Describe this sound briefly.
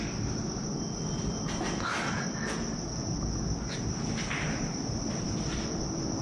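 Crickets trilling steadily in a continuous high-pitched chirr, with a few scattered footsteps and scuffs.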